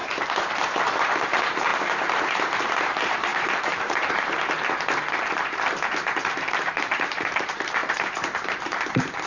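Audience applauding: steady clapping from many hands that thins out slightly near the end.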